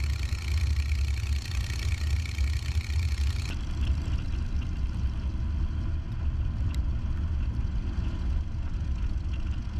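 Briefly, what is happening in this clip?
Chevrolet 283 small-block V8 in a hot-rodded Ford Model A pickup, running steadily with a low rumble as the truck drives along.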